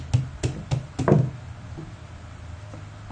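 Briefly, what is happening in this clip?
Bread dough being kneaded and shaped by hand on a silicone pastry mat on a table.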